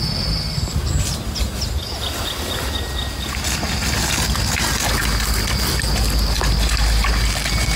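A dog moving through leafy undergrowth, with light rustling and scattered clicks that grow busier in the second half. Under it runs a steady high insect drone.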